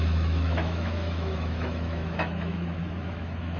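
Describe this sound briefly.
Caterpillar 330C L excavator's six-cylinder diesel engine running at a steady idle, a deep even drone.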